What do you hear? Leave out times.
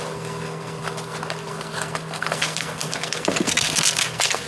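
Outdoor ambience: a steady mechanical hum holding a few fixed pitches.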